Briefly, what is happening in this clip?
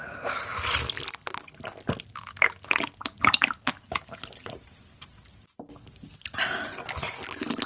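Close-up eating sounds: slurping and sipping water-soaked rice from a wooden bowl, with wet chewing and mouth clicks.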